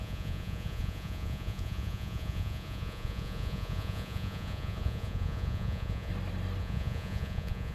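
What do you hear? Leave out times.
2001 Ford Excursion's 7.3-litre Power Stroke turbo-diesel V8 idling steadily, heard from inside the cab.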